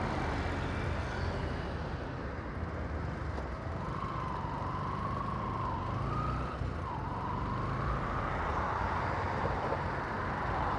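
Motorcycle engine running while riding along a highway, with wind noise on a helmet-mounted microphone and traffic passing. A wavering whine comes in about four seconds in and fades near the end.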